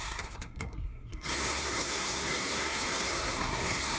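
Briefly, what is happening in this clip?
Cordless power ratchet running down the nylon lock nut on a rear sway bar end link: a short run.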